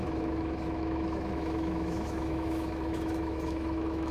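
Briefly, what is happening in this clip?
A city bus heard from inside its cabin while under way: a steady engine and drivetrain hum with a constant whine over a low road rumble.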